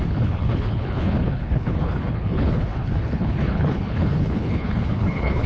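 Wind buffeting the microphone while riding along a road: a loud, steady low rumble mixed with the travel noise of the moving vehicle.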